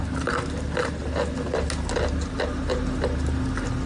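A person chewing a mouthful of wet chalk close to the microphone: irregular wet clicks and crunches, two or three a second, over a steady low hum.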